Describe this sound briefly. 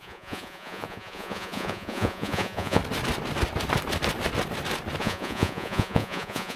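Wet tent fabric crinkling and rustling as it is pulled and handled, in two long stretches with shorter bursts between.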